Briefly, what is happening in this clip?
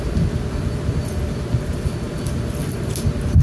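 Cats playing with a small toy on a tile floor: scattered taps, clicks and light jingling.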